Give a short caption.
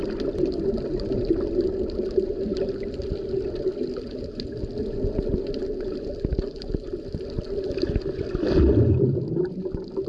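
Underwater water noise.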